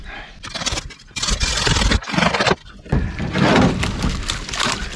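A canoe hull scraping over dead branches, with brush rustling, as the canoe is pulled through a pile of sticks across the channel. It comes in several irregular bursts, the loudest about four seconds in.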